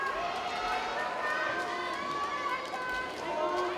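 Crowd of spectators in a pool hall calling out and cheering, many voices overlapping at once with no single speaker standing out.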